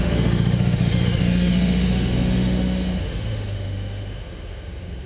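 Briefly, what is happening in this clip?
Mountain bike with a handlebar-mounted camera, heard through that camera.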